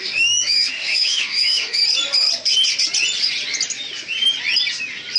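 Caged budgerigars chattering: a dense, continuous run of short chirps that bend up and down in pitch.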